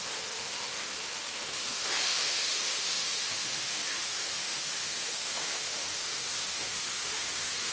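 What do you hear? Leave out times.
Bulleid West Country class steam locomotives hissing steam, a loud continuous hiss from steam venting around the cylinders.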